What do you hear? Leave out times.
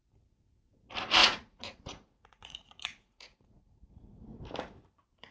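LEGO plastic bricks clattering and clicking as a hand rummages through a pile of loose pieces and fits bricks together.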